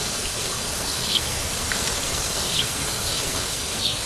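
Steady, hiss-like background ambience, with a few faint, short, high chirps scattered through it.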